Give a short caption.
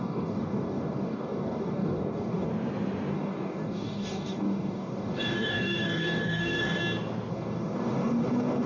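City bus ride: the bus engine running and repeatedly revving up and easing off as it moves through traffic.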